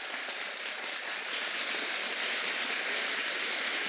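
Audience applauding: dense, steady clapping that grows slightly louder about one and a half seconds in.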